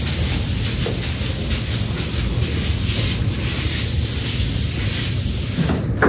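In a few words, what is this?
chalkboard eraser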